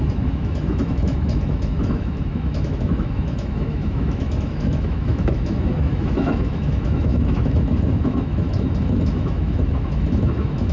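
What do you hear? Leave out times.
Running noise of a JR local electric train heard from inside the car: a steady low rumble of wheels on rail with faint clicks from the rail joints.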